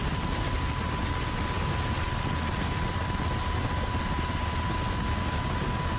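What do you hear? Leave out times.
Helicopter hovering, heard from inside the cabin at the open door: a loud, steady rotor and engine din with a constant whine running through it.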